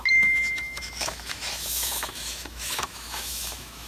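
Thick paper pages of a handmade junk journal being turned and smoothed by hand: soft rustles and light taps. Just after the start a click is followed by a steady high tone lasting about a second.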